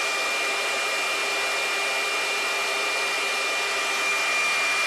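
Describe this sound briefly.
Columbo 5 hp three-phase router spindle running at about 24,000 rpm on an inverter: a steady high whine over the loud rush of its cooling fan, running dead smooth.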